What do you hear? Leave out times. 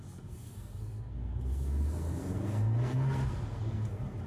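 Honda Civic Type R engine and road noise while driving.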